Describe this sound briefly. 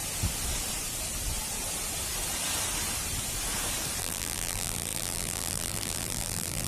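Heavy rain pouring down steadily onto wet paving and buildings, an even hiss, with a few soft low bumps now and then.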